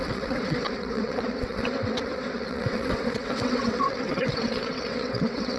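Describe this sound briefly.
A large swarm of honey bees buzzing steadily, a dense continuous hum, with scattered short sharp clicks.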